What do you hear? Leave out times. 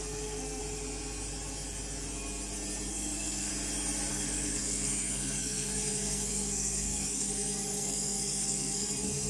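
Arctic L800TA front-loading washing machine running a wash: its motor whirs steadily as the drum turns.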